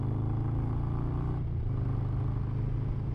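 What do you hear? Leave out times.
Harley-Davidson Low Rider ST's Milwaukee-Eight 117 V-twin running hard on the road, fitted with a new S&S Stealth Air Stinger air cleaner. Its pitch climbs several times under acceleration and drops back at each gear change.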